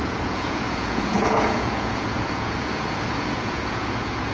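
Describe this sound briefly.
Rotopress garbage truck running steadily as bulky waste is loaded into its rear hopper.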